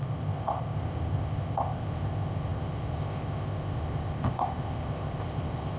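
Three short, light clicks as a finger taps the Teclast M50 Pro tablet's touchscreen: two about a second apart, then a third about three seconds later, over a faint steady hum.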